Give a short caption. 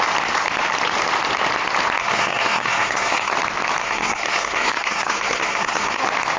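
Audience applauding steadily, a dense patter of many hands with one pair clapping close by.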